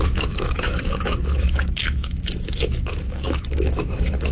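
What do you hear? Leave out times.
Close-miked eating by hand: wet chewing and mouth sounds with irregular sharp crunches, and fingers squishing rice and chilli sambal together on the plate.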